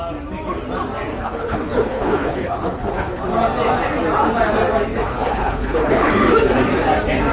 Soundscapes > Urban
A recording at a outdoor cafe.